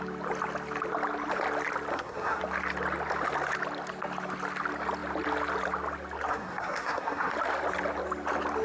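Kayak paddle strokes: the blades dipping and splashing on alternate sides, with water dripping and trickling off them in many small, sharp splashes.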